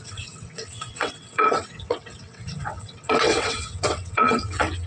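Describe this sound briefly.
Kitchen clatter: metal dishes and utensils knocking and clinking irregularly, with water splashing and running.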